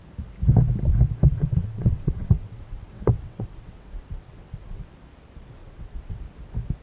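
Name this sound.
kayak knocks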